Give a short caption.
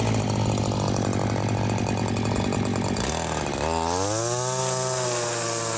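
String trimmer (weed eater) running and cutting grass and weeds down to the dirt.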